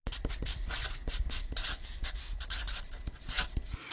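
Pen scratching on paper in quick, irregular strokes of handwriting, starting after a moment of silence.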